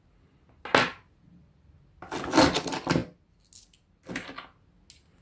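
Small stones being handled on a tabletop: a sharp knock about half a second in, a denser clatter of stone on stone and table near the middle, then a few lighter clicks.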